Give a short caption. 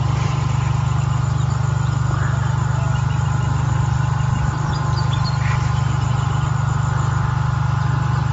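Bush ambience: birds chirping here and there and a steady insect drone over a constant low hum.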